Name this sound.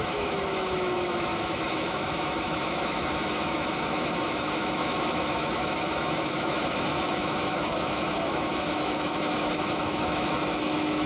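machinery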